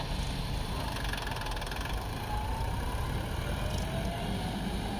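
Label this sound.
tractor engine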